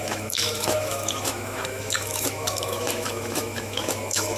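A person chewing juicy fruit with peanut sauce close to the microphone: irregular soft wet clicks and squelches of the mouth over a steady low hum.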